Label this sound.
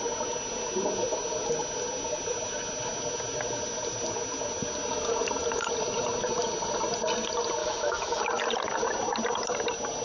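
scuba bubbles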